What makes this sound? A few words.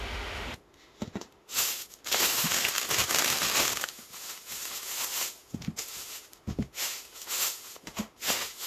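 plastic bag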